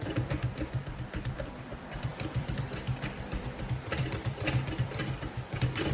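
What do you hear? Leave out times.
Leather speed bag being punched against an Everlast wooden rebound platform: a rapid, even rattle of hits as the bag bounces off the board.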